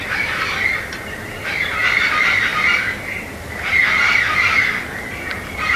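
High-pitched animal calls or chatter coming in bursts of about a second each, every couple of seconds, over a steady high tone.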